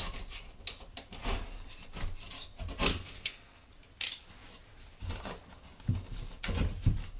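Utility knife slicing through drywall along a scored and snapped line, cutting the paper backing to free the piece: a run of irregular, scratchy cutting strokes. A few dull knocks come about two-thirds of the way through as the loosened drywall piece is worked free.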